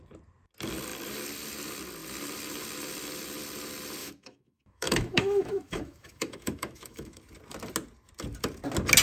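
A small power tool's motor whirs steadily for about three and a half seconds as it spins out a 10 mm headlight-mounting bolt, then stops abruptly. After a brief pause come scattered clicks and knocks of the tool and metal parts being handled.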